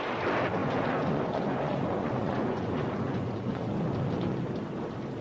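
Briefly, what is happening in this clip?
Thunderstorm.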